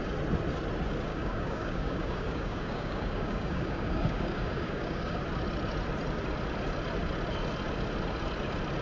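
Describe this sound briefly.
Steady background din of a busy exhibition hall, a crowd of visitors murmuring.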